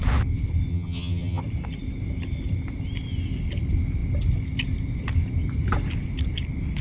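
Insects chirring steadily in a continuous high-pitched chorus, with scattered faint clicks.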